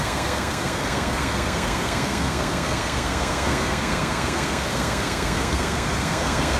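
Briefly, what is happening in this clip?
Sea surf breaking over rocky reefs and washing against a harbour wall: a continuous, even roar of waves, with wind buffeting the microphone as a low rumble that comes and goes.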